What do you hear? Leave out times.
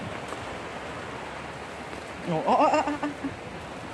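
Steady rushing outdoor background noise.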